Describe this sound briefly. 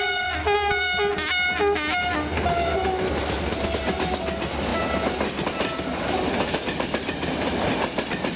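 Romanian class 65 diesel-electric locomotive sounding its multi-tone horn chord as the train passes.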